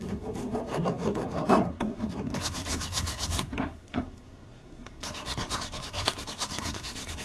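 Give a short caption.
Hand abrasion of a small metal toy boat: spells of rasping file and sandpaper strokes.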